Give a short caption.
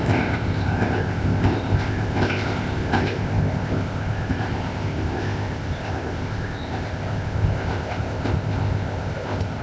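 A diesel-hauled passenger train rolling slowly away, its coach wheels giving occasional clacks over rail joints over a steady rumble and a low drone.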